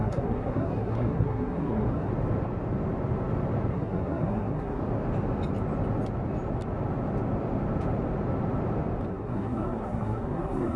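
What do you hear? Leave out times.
Steady cabin noise inside an Airbus A350-900 airliner in cruise: an even rush of air and engine drone, with a faint high steady tone running through it.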